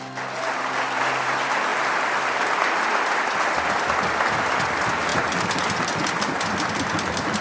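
Concert hall audience bursting into applause as the orchestra's final chord dies away. The clapping is dense and steady, with individual claps standing out more sharply in the second half.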